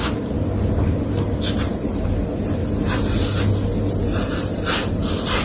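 A kitchen knife scraping and carving the flesh out of a halved, over-mature bottle gourd on a wooden board: a series of faint, short scrapes. A low steady hum runs underneath.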